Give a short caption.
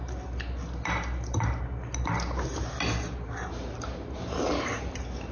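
A metal fork clinking and scraping against a glass bowl and plate during eating of thukpa noodle soup, in scattered sharp clinks.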